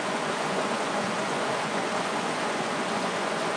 TaoMi River, 水上, 埔里鎮桃米里 - the river
The sound of the river
Zoom H2n MS+XY +Spatial audio